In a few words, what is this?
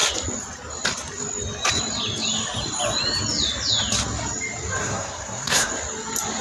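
bird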